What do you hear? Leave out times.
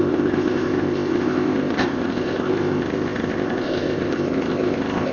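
Yamaha RX Special's two-stroke single-cylinder engine running at low, steady revs on light throttle while the trail bike rides a dirt track.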